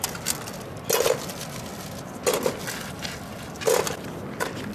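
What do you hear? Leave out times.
Dried maize cobs being picked up and dropped into a metal pot, a dozen or so irregular hard knocks and clunks as the cobs hit the pot and each other.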